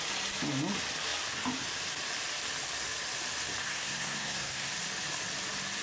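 Diced ham and onions sizzling steadily in hot oil in a frying pan, stirred with a wooden spoon.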